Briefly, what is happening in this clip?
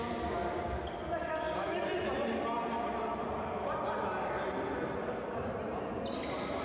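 Basketball bouncing on an indoor court amid several people's voices, echoing in a large hall, with short high squeaks now and then.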